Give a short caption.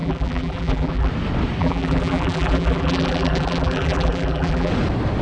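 Wind buffeting the microphone of a camera on a moving motorcycle, a steady heavy rush with engine and road noise underneath.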